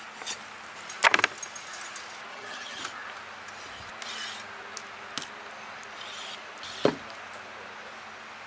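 Knife blade knocking against a wooden chopping block as raw chicken legs are scored: a quick cluster of sharp knocks about a second in, then single knocks near the middle and about seven seconds in, over a steady background hiss.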